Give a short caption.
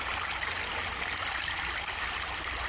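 Shallow stream running over stones, a steady rush of water.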